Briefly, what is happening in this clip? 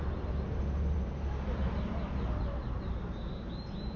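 Street traffic: motor vehicles running and passing.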